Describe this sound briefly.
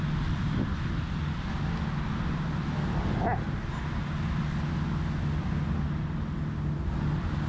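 Steady low rumble of road traffic.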